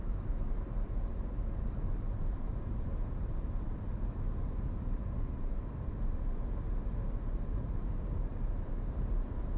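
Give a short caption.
Hyundai i10's 1.0-litre three-cylinder petrol engine heard from inside the cabin while cruising at a steady speed: a low, even hum mixed with tyre and road noise.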